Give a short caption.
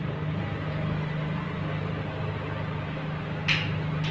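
Breaded fish fingers deep-frying in hot oil: a steady sizzling hiss with a few sharp pops, over a steady low hum.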